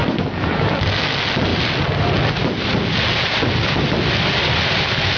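Fireworks display: a dense, continuous crackle of bursting shells, packed with many sharp bangs.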